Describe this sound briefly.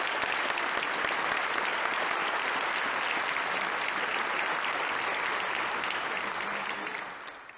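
Audience applauding, with hands clapping close by; the applause starts suddenly, holds steady.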